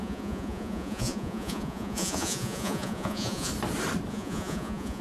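Cardboard box being handled and turned over by hand: rustling and crinkling of its glossy wrapping, with one sharp knock about a second in.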